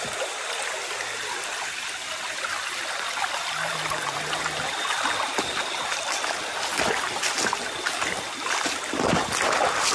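Water trickling steadily into a small pool under a big rock, with a few sharp knocks in the second half.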